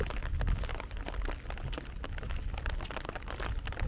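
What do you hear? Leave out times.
Rain falling, heard as a dense patter of small drop taps over a steady low rumble.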